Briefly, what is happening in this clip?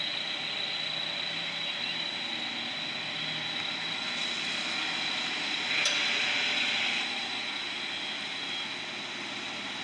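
Krones tray loader and shrink-wrapper running.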